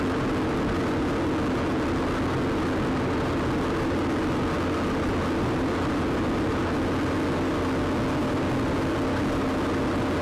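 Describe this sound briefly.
A waverunner's engine running loud and steady under way, at an even pitch that does not change.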